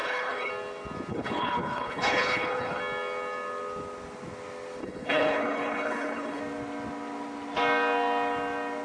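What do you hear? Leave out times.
Church bells ringing.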